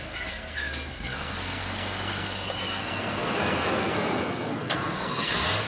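Jet airliner flying low overhead: a rushing engine noise that swells to a peak about three and a half seconds in, with a high whine sliding down in pitch as it passes. A short sharp click follows, then a brief hiss near the end.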